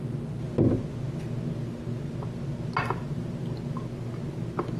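Two sharp knocks of a glass measuring cup and a plastic milk jug handled on a granite counter, the first the loudest, about a second in and again about three seconds in, then milk pouring into the glass measuring cup near the end.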